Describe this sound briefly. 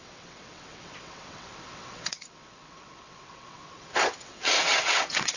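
Scattered small clicks, taps and handling noises of fly-tying tools and materials being picked up and set down at the bench.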